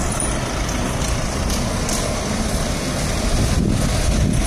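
Steady low rumble of city street traffic, with two brief low thuds about three and a half seconds in.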